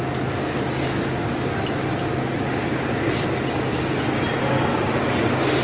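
An 81-740 metro car standing at a station with its doors open: a steady low hum from the train's equipment, with a few clicks and shuffles of passengers stepping aboard.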